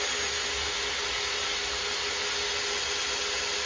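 Cordless drill running steadily under load, boring a 3/8-inch hole through doubled wooden joists with a long bit.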